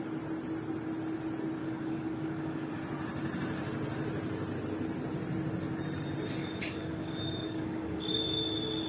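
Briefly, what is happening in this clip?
Steady room hum with one constant low tone, with no voices.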